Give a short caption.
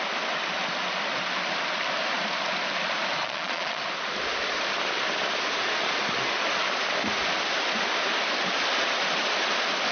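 A rocky hill stream rushing steadily over stones.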